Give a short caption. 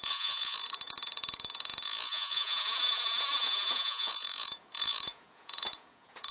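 A fast, high-pitched ratcheting buzz from a clicking mechanism, with no low end.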